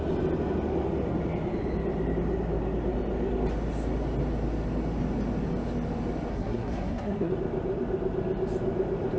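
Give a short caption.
Narrow-gauge train running steadily: the droning engine of the ZDM-3 diesel-hydraulic locomotive hauling it, mixed with the noise of the coach's wheels on the rails.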